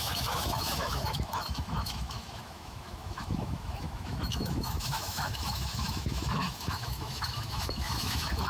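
Irregular footfalls and rustling of tall dry grass being pushed through, with no voices.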